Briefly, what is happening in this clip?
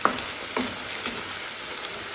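Boiled tapioca pieces sizzling gently in hot coconut oil in an iron kadai, a steady hiss that slowly fades.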